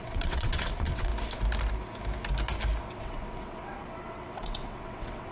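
Typing on a computer keyboard: an irregular run of keystrokes, with a few more clicks near the end.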